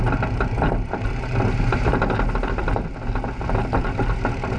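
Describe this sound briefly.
An ATV engine approaches and passes.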